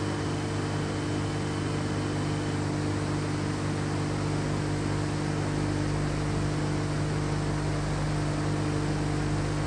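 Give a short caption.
Steady electrical mains hum with hiss on the soundtrack, with no carving or chopping sounds heard.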